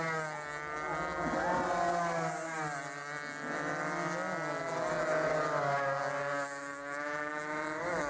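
Several racing motorcycle engines revving, their pitch swooping up and down again and again, with sharp climbs about midway and again near the end.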